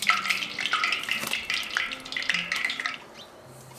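Hot oil in a cast iron pot sizzling and crackling from deep-frying a dough turnover, dying down to a quieter sizzle about three seconds in.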